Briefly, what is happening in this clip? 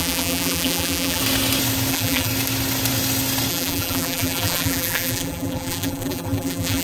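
Food sizzling on an induction hob: a steady frying hiss with a low electrical hum under it and a couple of sharp utensil clicks.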